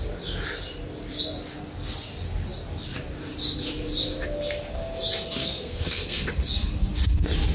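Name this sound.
birds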